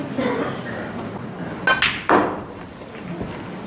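Snooker shot potting the green: three sharp clicks within about half a second just after the middle, the cue tip striking the cue ball, the cue ball clicking into the green, then a louder knock as the green drops into the pocket.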